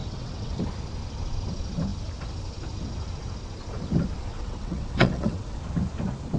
Recorded on the boardwalk over the water.
Zoom H6